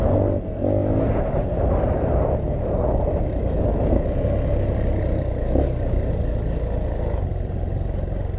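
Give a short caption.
Dirt bike engine running under way on a sandy trail.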